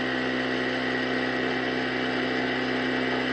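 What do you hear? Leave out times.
The small gasoline engine of a Hudson Little Oscar walk-behind band sawmill running steadily as the band blade cuts along a red oak log: an even hum.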